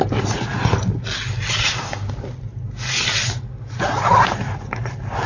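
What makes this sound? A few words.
zipper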